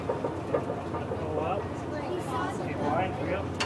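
Indistinct voices talking over a steady low hum, with one short sharp click near the end.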